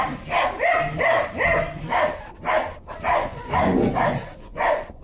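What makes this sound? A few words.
dog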